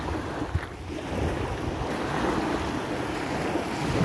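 Small lake waves washing onto a sand beach, a steady surf wash.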